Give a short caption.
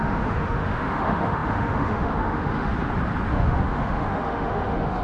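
Steady rumble of road traffic crossing the bridge.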